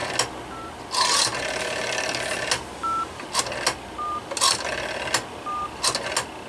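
Telephone line sounds heard through the earpiece of a rotary-dial handset: scattered sharp clicks and about five short beeps from a pulse-to-tone dial converter, which gives a tone for every dialed digit, with a few stretches of hiss.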